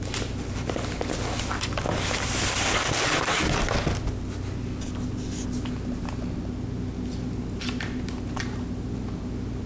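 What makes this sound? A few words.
cardboard box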